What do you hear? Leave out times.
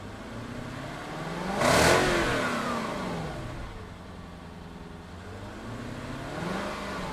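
Lexus LS 460's 4.6-litre V8 idling steadily through its exhaust.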